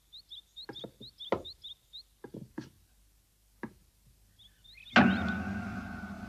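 Small birds chirping, with a series of hollow wooden knocks: clogs stepping down onto wooden boards. About five seconds in, a sudden loud chord strikes and rings out, fading away.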